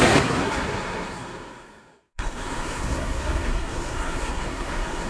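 Steady rushing wind and street noise from moving outdoors on skates. It fades out over about two seconds to a moment of silence, then cuts back in as a steady low rumble of wind on the microphone.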